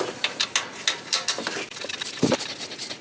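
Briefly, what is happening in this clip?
Irregular small clicks and knocks of hand tools and bolts on the alternator mounting as its bolts are fitted and pre-tightened by hand, with a couple of heavier knocks and some glove rustle.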